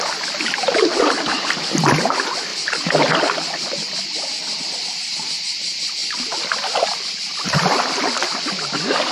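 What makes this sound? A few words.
kayak paddle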